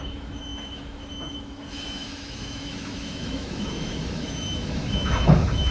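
SKM EN71 electric multiple unit pulling slowly away from a station platform, its low running rumble building. A steady high beep repeats about twice a second, and there is a louder knock about five seconds in.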